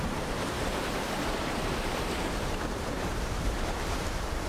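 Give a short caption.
Wind buffeting the microphone with a heavy low rumble, over the steady wash of waves against the jetty.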